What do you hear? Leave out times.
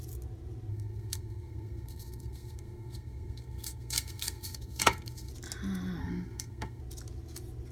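Scissors trimming a chocolate bar wrapper.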